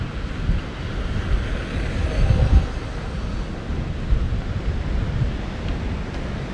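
Wind buffeting the microphone in uneven gusts, loudest about two and a half seconds in, over a steady wash of sea surf.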